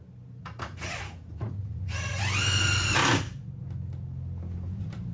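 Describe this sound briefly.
Cordless drill driving long wood screws into a wooden planter rail. The motor whines up in pitch as each screw goes in, with a short louder burst as the screw seats. There are three runs.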